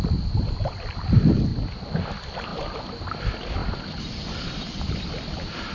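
Low, uneven rumble of wind and handling noise on the microphone, swelling briefly about a second in, over a faint steady high-pitched insect trill.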